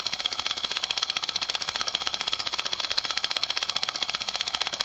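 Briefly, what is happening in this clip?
Cine film projector running: a steady, rapid mechanical clatter from the film advance.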